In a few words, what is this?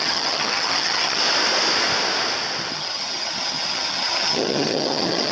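wind and waves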